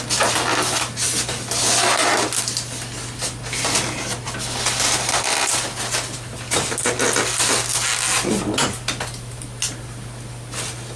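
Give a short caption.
Scissors cutting through plastic wrap on a styrofoam box: irregular crinkling and rustling of the plastic, hands rubbing and shifting the foam box, and a few sharp clicks.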